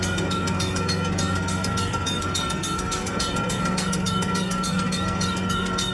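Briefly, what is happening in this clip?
Diesel switching locomotive running steadily close by, with the railroad crossing's bells ringing in a fast, even rhythm.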